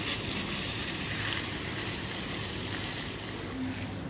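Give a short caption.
Rug-washing work: a steady motor hum under a rushing hiss of water.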